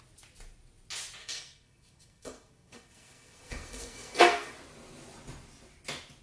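A few scattered knocks and scrapes of tools and objects being handled, the loudest a sharp clunk about four seconds in.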